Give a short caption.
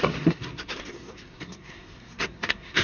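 Irregular clicks, clinks and knocks of small metal parts (screws and hinges) and laminated plywood panels being handled on a workbench, with short gaps between them.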